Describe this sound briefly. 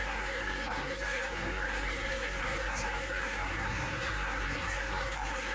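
A steady rushing hiss with a constant hum under it, with faint scattered rustles and ticks of breadcrumbs being pressed onto a bread roll by hand.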